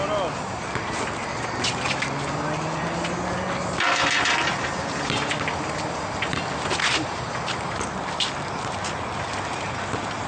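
A basketball bouncing and players' feet hitting an outdoor concrete court, heard as scattered sharp thuds, with a louder burst about four seconds in.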